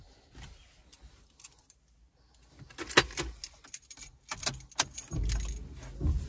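Keys jangling with a run of sharp clicks and knocks starting about three seconds in, and a low rumble near the end: the car key being handled and turned in the ignition.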